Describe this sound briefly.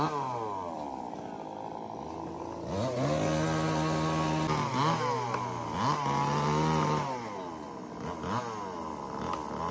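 Chainsaw cutting logs.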